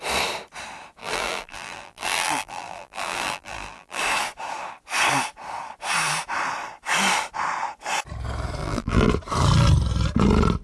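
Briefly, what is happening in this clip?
A big cat vocalizing.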